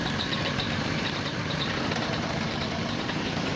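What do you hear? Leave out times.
Several Victa two-stroke lawn mower engines running together at idle, loud through their mufflers.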